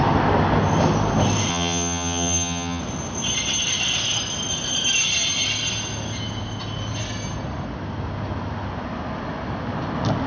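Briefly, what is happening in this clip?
Fukui Railway tram pulling away from the stop and running off along street track, its running rumble fading into the distance.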